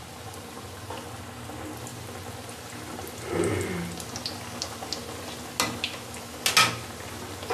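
Stuffed urad dal kachoris deep-frying in hot oil in a kadhai: a steady sizzle with scattered pops and crackles. A few sharp clinks of a slotted steel skimmer against the pan come about five and a half and six and a half seconds in.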